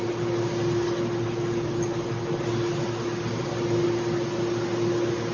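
Steady machine hum holding one low tone over an even hiss, like a running fan or appliance, with nothing else happening.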